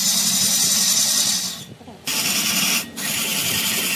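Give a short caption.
Wood being worked on a lathe.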